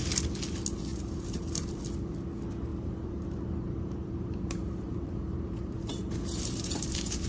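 Tangled costume jewelry jingling and clinking, metal chains and beads knocking together as a chunky necklace is worked free of the pile. It comes in two spells of clinks with a quieter lull between, over a faint steady hum.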